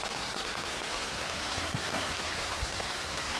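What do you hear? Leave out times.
Steady rain falling, an even hiss with many scattered sharper drops ticking through it.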